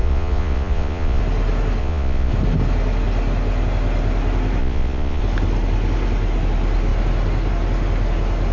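Steady mechanical hum from a 1966 Lincoln Continental convertible as its power top system raises the long rear deck lid, with a faint knock about two and a half seconds in.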